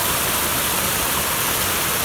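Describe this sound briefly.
Steady rush of falling water from Stiles Falls, a 40-foot waterfall on Purgatory Creek, and its cascades.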